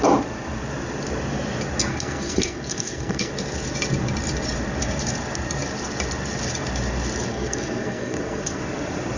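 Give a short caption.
Handling in the kitchen: dried dill umbels crackling and rustling as they are pulled out of a metal tin.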